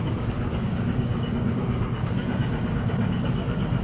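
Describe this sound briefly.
Low, steady drone of the general cargo ship STC Athena's engine, with a thin high whine above it, growing louder as the ship moves past close by.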